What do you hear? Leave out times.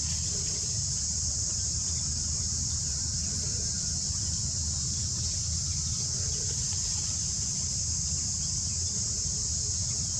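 Steady high-pitched insect drone, unbroken throughout, over a low rumble.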